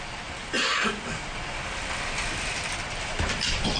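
A person coughing once, short and sharp, about a second in, followed by quieter room shuffling and a brief knock near the end.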